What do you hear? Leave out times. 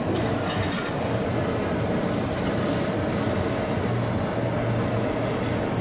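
Handheld gas torch flame running steadily as it sears slices of raw fish on a hot griddle.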